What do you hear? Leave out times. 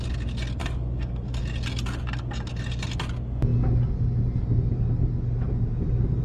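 Coin-laundry front-loading washing machine running with a steady low hum.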